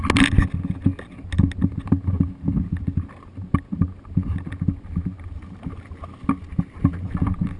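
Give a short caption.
Sea water slapping and sloshing against the side of a boat, with irregular knocks and rubbing from a pole-mounted camera being handled.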